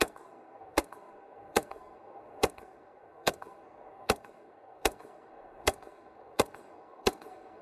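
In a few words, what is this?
rifle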